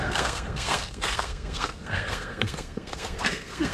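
Footsteps scuffing and crunching through dry leaf litter and snow, in a quick irregular rhythm.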